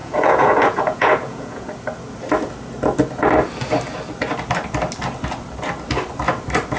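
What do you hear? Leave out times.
Small metal parts of a radial engine model kit clicking, tapping and rubbing together as they are handled and fitted by hand, with a few sharper knocks.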